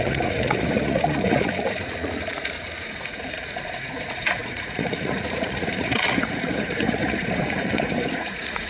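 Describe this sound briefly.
Muffled underwater sound heard through a camera housing.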